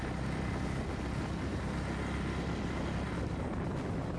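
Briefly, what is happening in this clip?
Loud, steady rumble of a moving vehicle, with wind buffeting the microphone.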